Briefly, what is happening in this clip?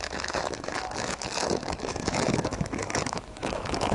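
Foil Yu-Gi-Oh! booster pack wrapper crinkling and crackling as it is torn open and handled, a dense run of irregular crackles.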